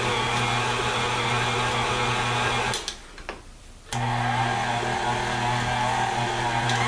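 KitchenAid stand mixer's motor running steadily, its flat beater churning a thick brownie batter. About three seconds in the sound cuts out for roughly a second, then comes back with a click.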